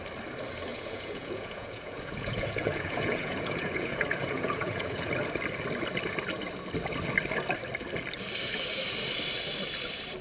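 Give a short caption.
Underwater scuba breathing through a regulator.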